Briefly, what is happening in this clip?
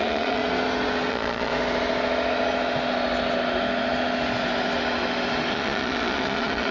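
Radio-controlled scale Volvo articulated dump truck driving with a load of soil.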